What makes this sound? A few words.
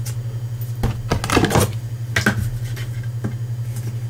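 card sleeve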